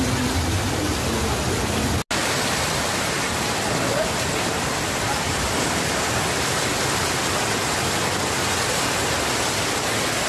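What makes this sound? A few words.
floodwater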